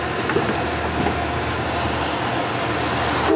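Steady rumble of an approaching train, then a locomotive air horn sounds loudly about three seconds in, several notes together in one chord.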